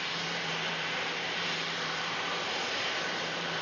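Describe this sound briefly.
Airbus A340-300's four CFM56 turbofan engines running at low taxi power: a steady jet noise with a high whine.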